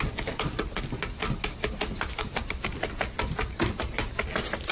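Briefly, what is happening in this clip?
Coturnix quail pecking rapidly at grain weevils and feed in a shallow plastic tray.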